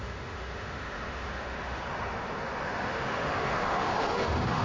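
A car passing on the road, its tyre noise swelling gradually to its loudest near the end.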